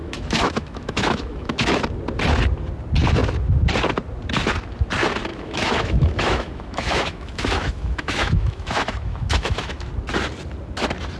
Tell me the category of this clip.
Sound effects > Human sounds and actions